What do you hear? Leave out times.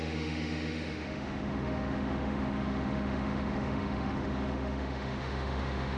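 Paramotor engine and propeller running steadily.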